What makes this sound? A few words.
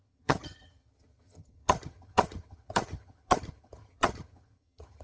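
pistol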